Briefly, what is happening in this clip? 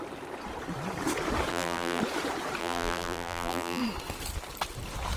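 River current rushing and splashing around a wader's legs while a hooked salmon thrashes into a landing net.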